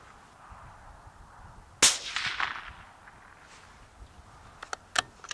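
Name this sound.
rifle shot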